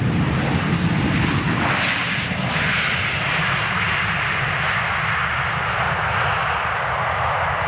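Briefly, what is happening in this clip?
Jet noise from a Boeing 737-800's CFM56-7B engines during the landing rollout.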